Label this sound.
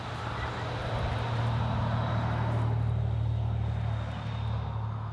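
vehicle engine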